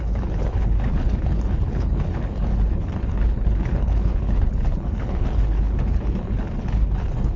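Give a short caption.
Car driving, heard from inside the cabin.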